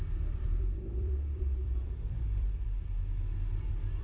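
Steady low rumble of a Subaru BRZ's flat-four engine and drivetrain as the car rolls slowly, heard from inside the cabin.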